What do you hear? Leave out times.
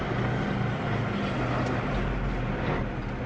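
Semi truck's diesel engine running steadily, heard from inside the cab as the truck makes a right turn, with road and cab noise.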